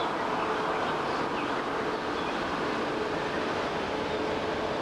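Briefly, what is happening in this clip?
A DB class 143 electric locomotive and its double-deck coaches running past and away, with a steady rumbling running noise and a steady hum. Birds chirp faintly above it.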